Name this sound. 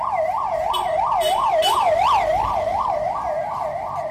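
siren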